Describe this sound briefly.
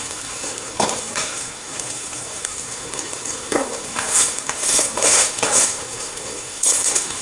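Eggplant, potato and tomato curry sizzling quietly in an aluminium kadai, with scattered crackles.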